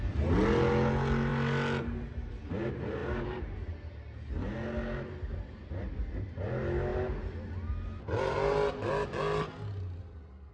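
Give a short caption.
Monster truck engines revving hard in repeated bursts, their pitch climbing and falling with each surge of throttle.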